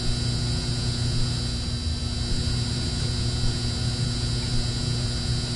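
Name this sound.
electrical hum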